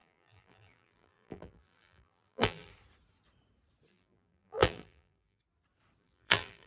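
Axe splitting firewood on a wooden chopping block: three sharp, loud blows about two seconds apart, with a few lighter knocks of wood between and after them.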